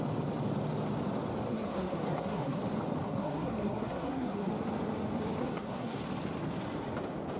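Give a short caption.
Passenger train running along the track, heard from an open carriage window: a steady rumble of wheels and rushing air.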